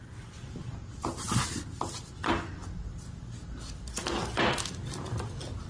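Light taps and clicks of copper-foiled glass pieces being set down and nudged into place on a paper pattern on a hard work table, with a brief scrape; the two sharpest taps come about two and four seconds in.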